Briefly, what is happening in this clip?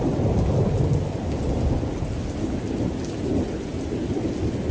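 Thunderstorm: steady rain falling with rolling thunder. The thunder's low rumble eases off.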